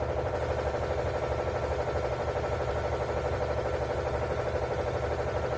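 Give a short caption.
A steady machine hum with several fixed tones, holding constant and unchanging.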